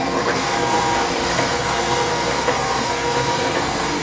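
Steady whirring hum of gym exercise machines running, with a few faint held tones over an even noise.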